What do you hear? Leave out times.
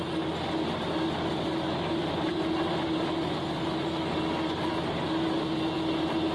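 John Deere 4020 tractor's six-cylinder engine running steadily under load while pulling a flex-wing rotary cutter through dry stubble. The sound is one even machine drone with a strong steady hum that does not change.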